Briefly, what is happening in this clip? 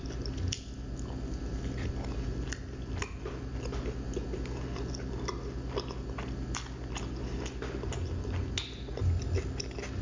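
Close-miked chewing and biting of thick-crust pizza: wet mouth sounds and crust crunching, with many small sharp clicks throughout, over a low steady hum.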